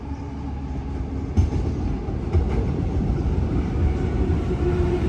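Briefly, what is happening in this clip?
Electric passenger train approaching, its steady motor hum growing louder throughout.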